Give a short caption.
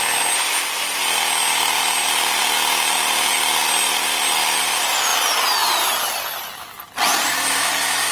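Corded Bosch reciprocating saw with a coarse pruning blade cutting into arborvitae at the base of the bush, running steadily with a high motor whine.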